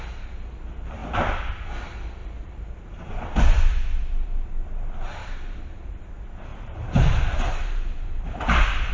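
A karateka's sharp strikes and stances during a kata: about five sudden thumps and snaps from the gi and bare feet on the mat, the loudest about three and a half seconds in and three more close together near the end.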